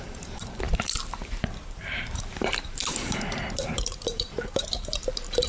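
Close-miked wet mouth sounds of a tongue licking a glass shot glass: a steady run of sharp smacks and clicks, the loudest about a second in, with two short soft hissing swishes in the middle.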